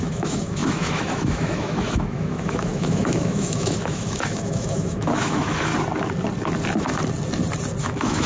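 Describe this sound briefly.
Hands crushing and crumbling clumps of dry, dusty purple powder, with an irregular run of soft crunches, crackles and sharper snaps as the clumps break apart.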